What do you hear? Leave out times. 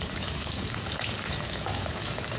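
Sliced red onions sizzling in hot cooking oil in an iron karahi as they are dropped in a handful at a time: a steady frying hiss with scattered small pops and crackles.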